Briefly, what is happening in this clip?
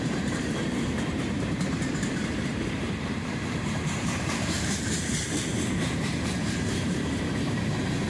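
Norfolk Southern freight cars of a mixed freight train rolling past at speed: a steady, loud rumble of steel wheels on the rails.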